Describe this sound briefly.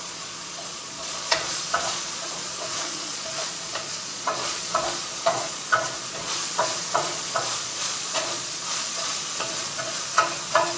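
Vegetables frying in olive oil in a pan, with a steady sizzle.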